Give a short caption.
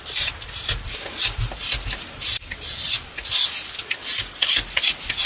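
Mora 122 carving knife slicing shavings off a basswood block.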